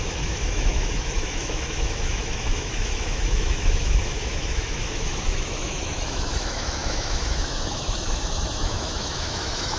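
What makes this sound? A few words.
ambient noise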